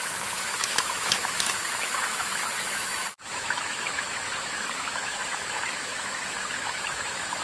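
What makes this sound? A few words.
running water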